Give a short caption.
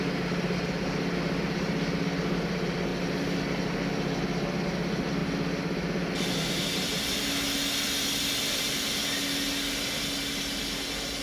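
Loaded freight train of log wagons rolling away on the rails.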